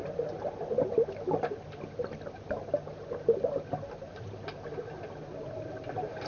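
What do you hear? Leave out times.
Underwater hockey play heard through an underwater microphone: a steady muffled wash of water with frequent short clicks and knocks.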